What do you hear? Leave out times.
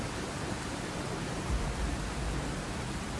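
Heavy rain and wind of a storm as a steady, loud hiss.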